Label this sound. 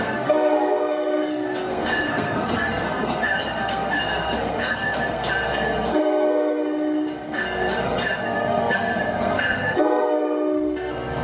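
diesel locomotive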